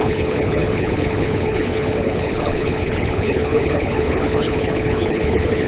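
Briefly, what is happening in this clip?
Jet engines of a four-engine C-17 Globemaster III cargo plane running steadily as it rolls along the runway after touching down, with a constant whine and a low rumble, heard through a phone recording.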